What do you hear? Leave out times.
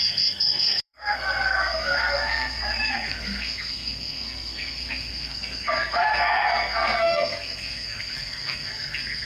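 Outdoor ambience: a steady, finely pulsing high trill of insects.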